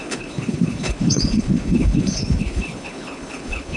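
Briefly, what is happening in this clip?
Outdoor river ambience with a fast, steady high trill running through most of it and a few brief chirps.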